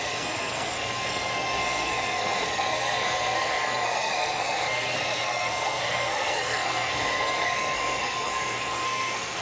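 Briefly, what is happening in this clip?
A Revlon hot-air brush dryer running steadily, a rush of air with a constant whine, as it blows through a dog's thick fur to dry it.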